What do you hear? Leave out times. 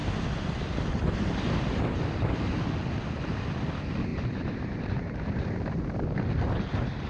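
Wind rushing over an action camera's microphone while skiing downhill, with the hiss of skis sliding on groomed snow.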